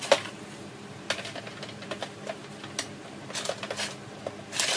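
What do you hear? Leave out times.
Tackle box parts clicking and knocking as they are fitted back together.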